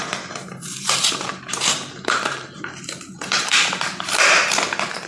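Stiff plastic blister packaging crinkling and crackling in irregular bursts as a combination padlock is worked out of it, with the loudest crackles about two-thirds of the way through.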